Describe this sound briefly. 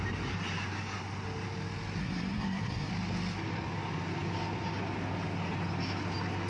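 Diesel engine of heavy earthmoving machinery running steadily with a low hum.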